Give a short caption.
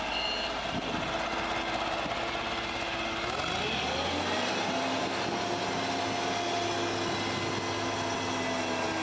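Cat forklift's engine running while the truck reverses.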